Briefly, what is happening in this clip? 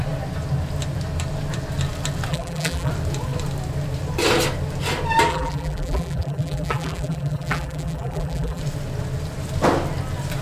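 Mung-bean pancakes sizzling as they fry in hot pork lard on a flat griddle, over a steady low hum. A few sharp scrapes and clicks come from metal spatulas pressing and cutting the pancakes on the griddle.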